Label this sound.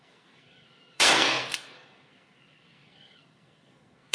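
revolver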